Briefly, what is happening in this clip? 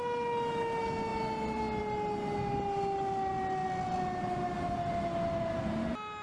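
Fire-rescue ambulance siren.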